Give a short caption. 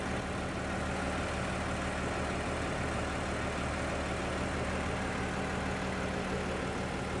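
Komatsu D375A-6 bulldozer's big diesel engine idling steadily, with a broad hiss over the engine note.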